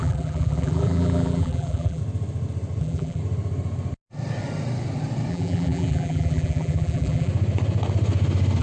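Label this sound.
motorcycle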